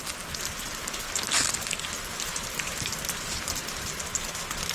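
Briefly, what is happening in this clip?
Steady rain hiss with a wood fire crackling in small scattered pops.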